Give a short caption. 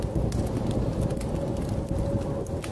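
Layered rain-and-fire ambience: steady heavy rain with a continuous low rumble, scattered with sharp crackles and pops of a wood fire. A steady, slightly wavering tone runs underneath.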